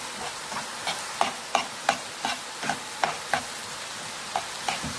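Diced onions frying in oil in a pan, a steady sizzle, with a wooden spoon stirring and scraping through them about twice a second.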